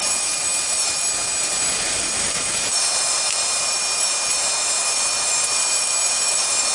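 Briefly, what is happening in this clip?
Chinese mini lathe running steadily while turning an aluminium workpiece, its motor and gear train giving a constant high whine.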